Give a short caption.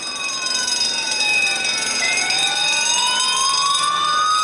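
Several emergency vehicle sirens sounding together and growing louder: a slow wail sweeping up and down over steady horn tones.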